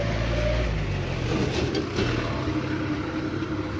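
Street traffic with a motor vehicle engine running, a steady low hum under the general road noise.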